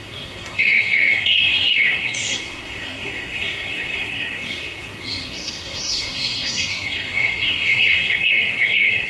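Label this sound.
forest chorus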